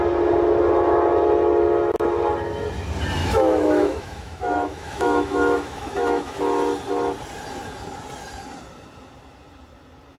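Amtrak P42DC diesel locomotive's air horn: a long chord that drops in pitch as the locomotive passes, then a run of about six short blasts, over the rumble of the train. The sound fades away near the end.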